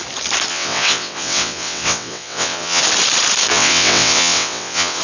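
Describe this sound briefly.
Footsteps pushing through forest undergrowth, leaves and branches brushing and crunching in an uneven run of short cracks.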